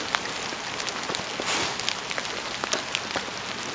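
Rain falling on wet grass and ground: a steady soft hiss with scattered drop ticks.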